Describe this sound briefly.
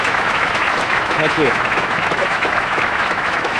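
A large audience applauding steadily, with scattered voices in the crowd.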